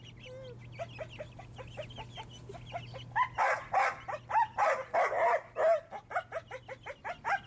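Chickens clucking in a rapid run of short calls, fainter at first, then louder and quicker from about three and a half seconds in.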